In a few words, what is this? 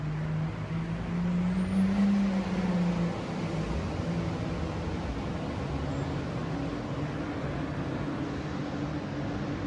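tractor engine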